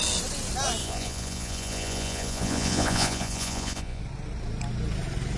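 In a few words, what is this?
road traffic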